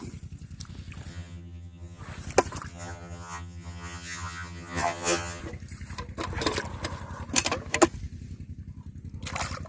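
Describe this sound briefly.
Shallow muddy water splashing and sloshing as barefoot feet and hands work through it, feeling for fish by hand.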